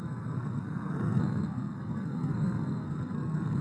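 Continuous deep roar of the erupting La Palma volcano's vent as it jets lava and ash, a rumbling noise that swells and eases without a break.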